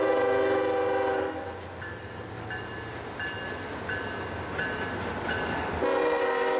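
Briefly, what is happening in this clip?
Norfolk Southern freight diesel locomotive sounding its multi-chime air horn in the long, long, short, long grade-crossing signal as it passes close by, over the low rumble of its diesel engine and a thin high wheel squeal.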